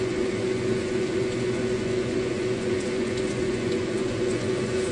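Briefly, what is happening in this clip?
Battered banana pieces frying in hot oil in a wok, a steady sizzle with fine crackling, over a steady hum.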